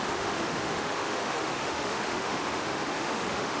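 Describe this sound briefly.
Fast, rocky mountain river rushing through whitewater rapids: a loud, steady rush of water.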